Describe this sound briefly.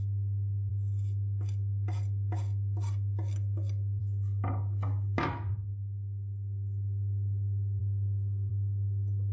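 A cucumber is grated on a stainless steel box grater.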